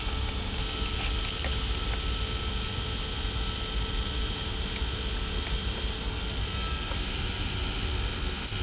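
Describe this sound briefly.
Steady low rumble and hiss of running HVAC equipment, with scattered small clicks and taps from handling the valve actuator.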